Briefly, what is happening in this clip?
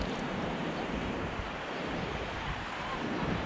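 Ocean surf washing in along the shore, with wind buffeting the microphone.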